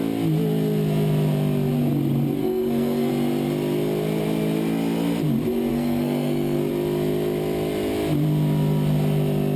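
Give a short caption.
Corvette C6 race car's V8 engine under racing load, heard from inside the cockpit. The note climbs and falls continually as the car is driven up and down through the gears, with a sharp break at each of about eight gear changes.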